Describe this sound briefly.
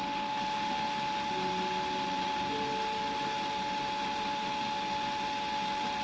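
Small battery-powered electric motor running steadily, turning the repaired fishing rod, with a constant whine over a hiss.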